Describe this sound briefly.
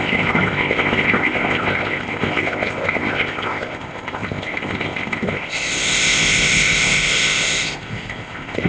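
Scuba diver breathing through a regulator underwater.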